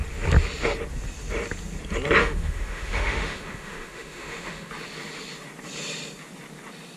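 Wind rumbling on the microphone, with a few short rustles and scuffs, dying away about four seconds in to a faint hiss.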